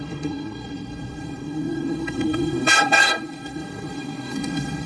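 Two short toots, back to back about three seconds in, from a miniature railway locomotive's horn, over a steady low mechanical hum.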